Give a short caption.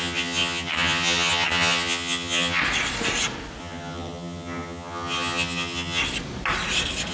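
Chalk writing on a blackboard: faint scratching strokes punctuated by sharp taps as the chalk meets the board.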